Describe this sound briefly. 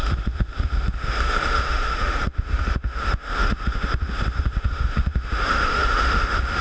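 Go-kart engine running under throttle as the kart laps the track, its note swelling and easing through the corners, heard from an onboard camera with heavy wind buffeting on the microphone.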